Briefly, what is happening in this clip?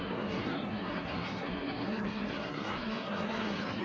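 Sawmill machinery running steadily: electric motors and a chain conveyor giving a constant hum over a busy mechanical noise, with no change or break.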